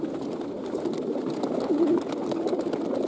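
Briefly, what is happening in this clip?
Many racing pigeons crowded in a transport crate, cooing together in a continuous low chorus.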